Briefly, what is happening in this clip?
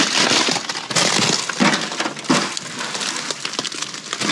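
Footsteps crunching through dry leaf litter and brush, in an uneven walking rhythm.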